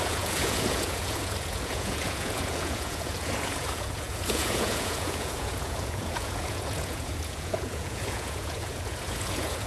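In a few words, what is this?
sea waves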